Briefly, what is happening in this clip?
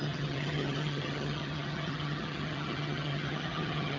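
Steady drone of a car's engine and tyres heard from inside the cabin while driving through city traffic.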